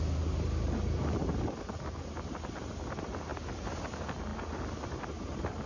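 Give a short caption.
2008 Cruisers Yachts 330 Express cruiser's engines running steadily at cruising speed, a low drone under the rush of wind and water past the hull, with wind buffeting the microphone.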